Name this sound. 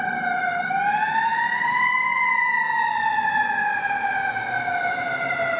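siren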